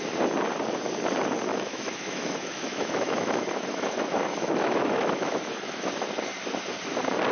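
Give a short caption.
Aircraft jet engine noise.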